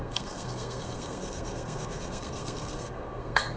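A toothbrush scrubbing teeth in quick, even strokes, about seven a second, which stop about two and a half seconds in. Just before the end comes a single sharp clink, as of the toothbrush being dropped into a ceramic cup.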